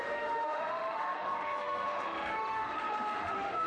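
A crowd cheering and shouting loudly, with many voices overlapping in long, high, held cheers.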